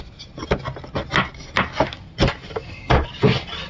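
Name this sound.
wooden frame parts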